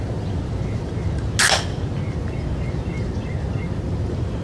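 Aluminium Budweiser beer can's pull tab cracked open: a single sharp, short pop with a brief fizz about one and a half seconds in.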